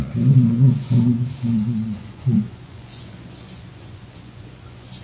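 Leningrad-1 safety razor scraping stubble through shaving lather in short strokes, each a brief high scrape. A man hums a wordless tune for the first couple of seconds, then only the razor strokes remain.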